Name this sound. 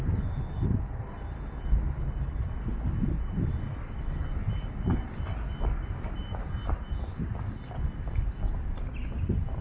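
crossing signal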